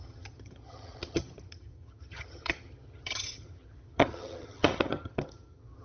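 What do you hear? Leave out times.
Aloe vera gel being poured from a plastic jug into a pint glass, with the glass knocking and clinking as it is handled and set down.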